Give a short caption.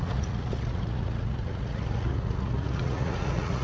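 Isuzu D-MAX's diesel engine running steadily at low revs as the four-wheel drive crawls through deep ruts on a steep dirt hill climb.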